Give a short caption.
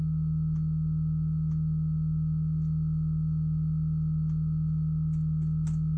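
Nissan Leaf EM57 permanent-magnet drive motor spinning under inverter control, making a loud steady electric hum and whine, with a thin high whistle above it and a few light ticks.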